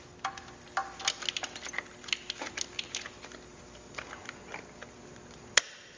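Hands feeding a wiring harness and its plastic connectors through a motorcycle engine bay: a run of small, irregular plastic clicks and rustles as the wires are pushed along, with one sharp click near the end.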